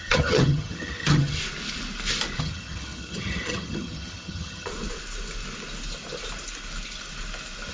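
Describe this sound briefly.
Water running and splashing steadily.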